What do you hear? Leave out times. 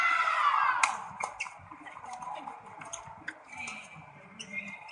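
Badminton rally: sharp racket strikes on the shuttlecock.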